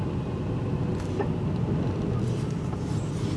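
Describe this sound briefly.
Road and engine noise heard from inside a moving car's cabin: a steady low rumble.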